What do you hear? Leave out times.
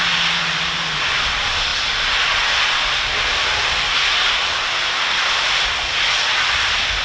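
Union Pacific Big Boy #4014 steam locomotive working across a steel truss bridge, a steady hiss and rumble of steam.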